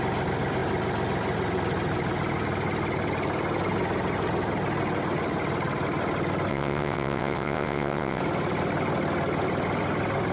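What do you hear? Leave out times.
Engine-like motor sound running steadily and loudly for a miniature toy tractor dragging a tine cultivator through sand.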